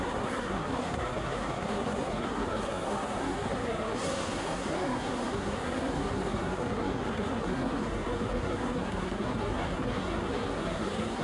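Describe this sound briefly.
A First Great Western HST (InterCity 125) moving slowly through the station.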